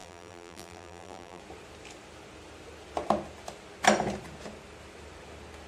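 Hard plastic drip tray being handled and bumped into place behind a refrigerator: a few light clicks, then two quick knocks about three seconds in and a louder knock with a short rattle about a second later.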